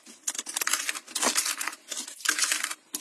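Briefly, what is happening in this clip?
Plastic bottles being set down and slid into the cubbies of a wooden cabinet: irregular clicks, taps and knocks of hard plastic on the shelves and against each other.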